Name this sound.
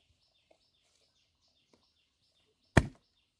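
chopping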